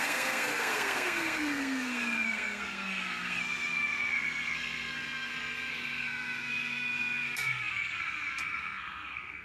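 SEBO Felix upright vacuum cleaner running, its motor whine sinking slowly in pitch. About seven and a half seconds in there is a click, after which the whine falls away faster, and the sound cuts off abruptly near the end.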